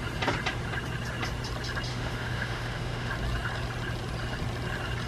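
A steady low hum in a small room, with a few light clicks and rustles about half a second in, like hands working through hair.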